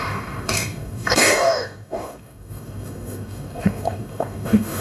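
A child takes a breath and sets a metal fork down on a plate with one sharp clink about one and a half seconds in, then drinks water from a plastic cup with a few soft gulps in the second half.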